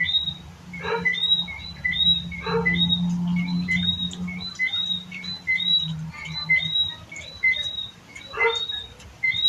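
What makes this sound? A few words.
bird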